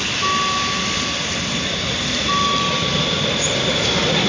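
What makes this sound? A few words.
tram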